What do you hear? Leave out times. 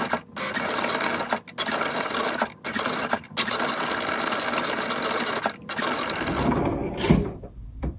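Cricut Maker cutting machine running an engraving tip over a dampened leather coaster.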